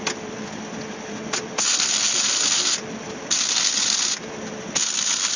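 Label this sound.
welder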